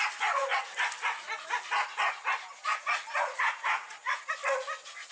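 Hunting dog yelping in a rapid run of short, high yelps, about four to five a second, stopping shortly before the end.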